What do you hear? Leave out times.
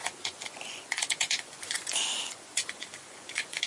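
Small screwdriver driving the body-shell screws into a Hornby Class 56 model locomotive: faint, irregular clicks and ticks of the blade in the screw heads and against the plastic, some in quick clusters.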